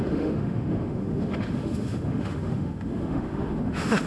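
Wind buffeting the microphone: a steady low rush of noise, with a few faint ticks in the middle.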